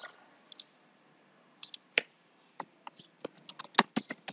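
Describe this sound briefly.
Typing on a computer keyboard: quick runs of key clicks in two bursts, a short pause between them.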